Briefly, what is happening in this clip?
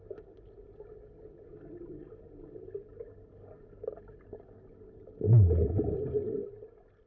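Muffled underwater sound in a swimming pool, heard by a camera held under the water: sloshing and a steady hum.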